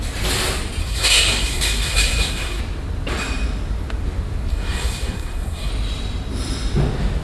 cologne, mainzerstr, altenpflegeheim, küche
soundmap: köln/ nrw
küchenarbeit im altenpflegeheim mainzerstr, mittags - geschirr und teller geräusche dazu strassenverkehr
project: social ambiences/ listen to the people - in & outdoor nearfield recordings